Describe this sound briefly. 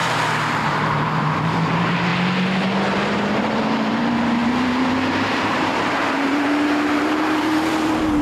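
BMW 540i (E34) 4.0-litre V8 engine pulling hard, its revs climbing steadily and falling back several times through the run, over tyre and road noise.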